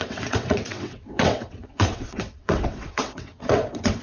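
Cardboard parcel box being opened by hand: a string of short, sharp rips, scrapes and taps of tape and flaps, about half a second apart with brief quiet gaps between.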